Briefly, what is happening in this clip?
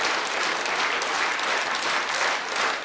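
Studio audience applauding.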